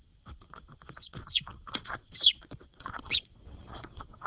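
Newly hatched chicken chick peeping: three short calls, each falling sharply in pitch, about a second apart, with soft scuffling in between.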